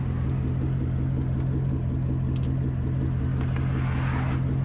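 A vehicle engine idling with a steady low hum, with a few light metallic clicks of sockets being handled in a plastic tool case.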